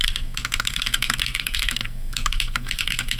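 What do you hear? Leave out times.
Typing on a Linworks x TGR Dolice Alice-layout mechanical keyboard with BSUN switches on an aluminium plate and Linworks retro keycaps: a couple of single key presses.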